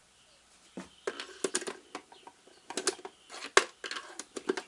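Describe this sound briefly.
Hard plastic clicks and knocks as the soup maker's plastic base and back are handled: a few single clicks.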